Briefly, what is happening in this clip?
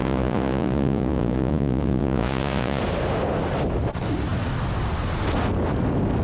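Strong wind rushing and buffeting over the microphone in skydiving freefall, with the hiss swelling a few times along the way.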